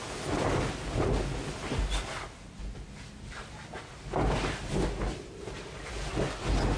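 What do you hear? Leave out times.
Bedding rustling as a person shifts and rolls under a comforter and fleece blanket, in two spells of rustling.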